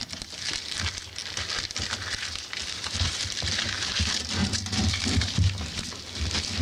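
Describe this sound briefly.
Stiff polypropylene broom bristles rustling and crackling as copper wire is threaded and pulled through them by gloved hands.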